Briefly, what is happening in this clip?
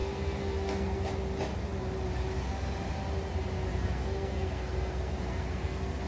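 Caterpillar long-reach excavator's diesel engine running steadily under working load, with a low rumble and a steady hum, as it digs and swings buckets of mud.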